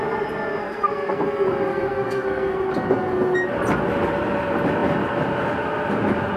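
Running sound inside a JR East E233-series electric train: several steady motor whine tones drift slowly down in pitch as the train slows, switching to a different, higher set of tones about three and a half seconds in, over steady rail rumble with a few faint clicks.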